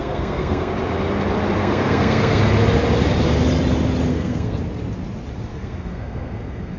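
Heavy diesel box truck driving past close by: engine running and tyres rolling, growing louder to a peak about two and a half seconds in, then fading as it pulls away.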